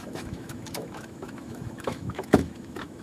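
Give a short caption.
Light clicks and knocks of a spinning rod, reel and line being handled on a boat as a small fish is lifted aboard.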